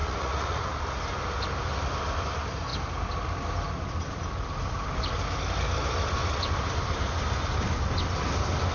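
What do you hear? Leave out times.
DF5D diesel-electric locomotive approaching with a freight train, its diesel engine a low steady drone that grows louder as it draws near.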